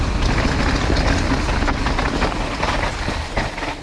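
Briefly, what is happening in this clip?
Mountain bike descending a rocky dirt trail: tyres crunching over loose shale, with frequent knocks and rattles from the bike, over a steady rumble of wind on the camera microphone.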